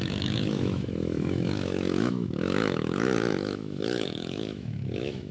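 Dirt bike engines revving hard, the pitch climbing and falling again and again as the throttle is worked on a steep grassy climb.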